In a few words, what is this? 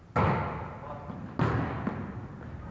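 volleyball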